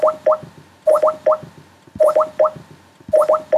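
Video-call ringing tone: groups of three quick, short notes at the same pitch, each starting with a brief upward blip, repeated four times about once a second.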